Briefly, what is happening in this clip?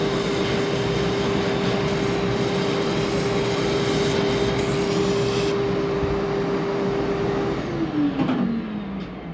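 Vertical milling machine running an end mill through a red oak board: a steady motor hum under the hiss of cutting.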